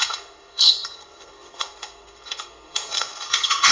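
The point of a self-drilling screw pushed through the thin aluminium of a soda can's base, punching a row of small holes: irregular sharp clicks and short scraping crackles, with the loudest cluster near the end.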